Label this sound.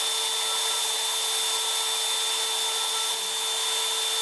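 CNC spindle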